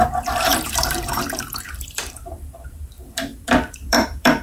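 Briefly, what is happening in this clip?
Water splashing and dripping as a Skoda Superb hood lock is lifted out of an ultrasonic cleaner's tank.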